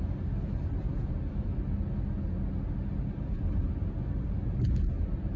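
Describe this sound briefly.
Steady low rumble of a car driving on icy, slushy pavement, tyre and road noise heard from inside the car.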